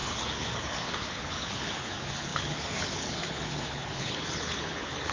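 Steady outdoor street background noise, with a faint engine hum through the middle and a few light clicks.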